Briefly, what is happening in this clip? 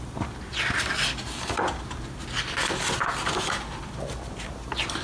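Pages of a hardcover comic omnibus being opened and turned by hand: a few soft paper rustles and flicks with light handling taps.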